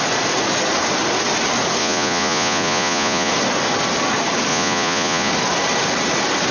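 Steady, loud din of factory packaging-line machinery and conveyors: an unbroken rushing noise with no distinct knocks or pauses.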